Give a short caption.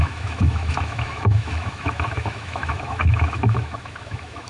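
River water rushing and splashing against an Old Town canoe's hull as it runs through riffles.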